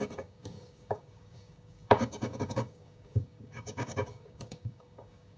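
Scratch-off coating being scraped from a crossword lottery scratch card with a scraper, in three short bursts of rapid strokes with small clicks between them.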